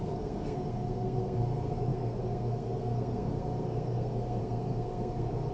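New Holland skid-steer loader's engine running steadily, a constant low hum with a steady higher tone over it.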